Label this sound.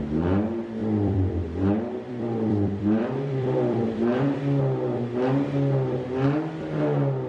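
car exhaust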